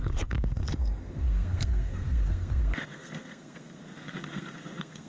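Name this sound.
fishing rod handling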